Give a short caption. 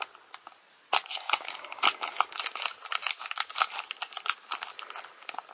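Foil wrapper of a Yu-Gi-Oh! booster pack crinkling and crackling in rapid short bursts as it is pulled open by hand.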